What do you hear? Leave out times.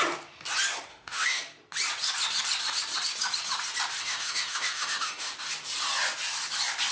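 Single-edge razor blade scraping cured fiberglass resin off a balsa wing panel.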